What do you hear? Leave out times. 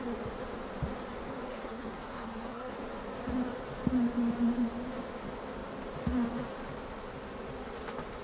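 Honeybees buzzing around an open hive: a steady hum.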